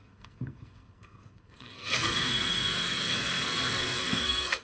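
Cordless drill running steadily into a wooden frame for about two and a half seconds, starting about two seconds in with a steady whine and stopping abruptly, after a few faint taps.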